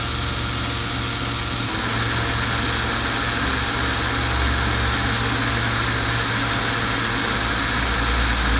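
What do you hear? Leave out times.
LEGO Technic gearbox run by electric motors: a steady whir of small motors and meshing plastic gears.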